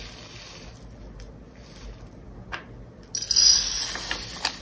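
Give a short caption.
A small plastic bag of diamond painting drills crinkling as it is torn open, with light clicks of small plastic pieces now and then.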